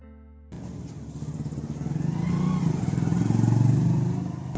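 Motorcycle engine coming in abruptly about half a second in after a kick-start, then revving and growing louder as the bike pulls away, easing off near the end.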